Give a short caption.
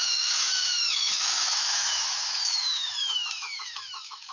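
Corded electric drill boring into a wooden plank, its motor whine wavering as the bit bites into the wood.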